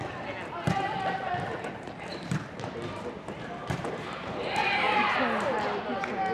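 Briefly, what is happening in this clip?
Volleyball being played in a large gym: girls' voices calling and shouting on and off, over repeated sharp thuds of the ball being hit and striking the court.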